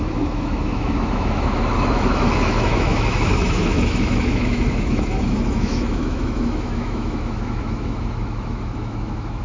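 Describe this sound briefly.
Diesel engines of Class 43 HST power cars pulling a train out of a station.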